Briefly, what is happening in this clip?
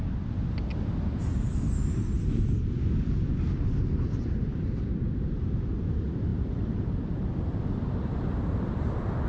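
Wind buffeting the microphone on an open beach: a loud, steady low rumble.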